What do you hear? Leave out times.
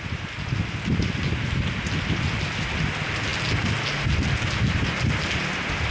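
Steady rain falling on wet paving, lawns and plants, a continuous hiss, with irregular low rumbles coming and going.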